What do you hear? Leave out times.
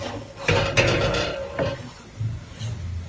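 Slotted wooden spatula stirring milk thickening into custard in an aluminium pot, rubbing and scraping against the pot in irregular strokes. The stirring is kept up while custard powder goes in, so that no lumps form.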